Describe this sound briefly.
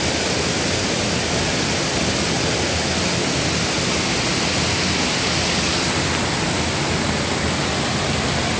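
Steady, loud rush of a waterfall and fast-flowing stream water, unchanging throughout.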